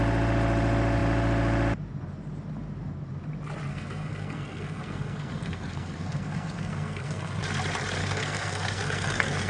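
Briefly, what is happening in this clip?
An engine running steadily.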